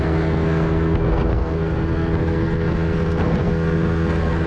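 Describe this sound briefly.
Yamaha NMAX 155 scooter's single-cylinder engine through a CRP bolt-on aftermarket exhaust, under hard acceleration.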